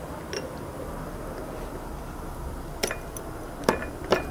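Light clinks of porcelain tableware and cutlery: a faint one early, then three sharper clinks in the second half, over a steady low background hush.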